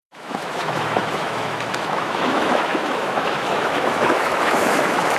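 Open-sea ambience of water and wind noise, fading in from silence just after the start and then holding steady, with a low steady hum underneath.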